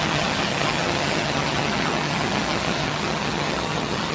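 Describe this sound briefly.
Small woodland waterfall cascading over rocks: a steady, even rush of water that cuts in suddenly and holds at one level.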